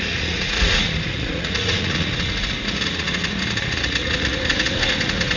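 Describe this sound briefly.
Several flat-track race motorcycle engines running together at idle, a steady mechanical din.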